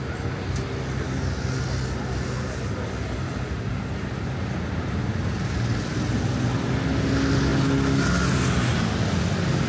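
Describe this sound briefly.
City street traffic, with motor vehicle engines running steadily.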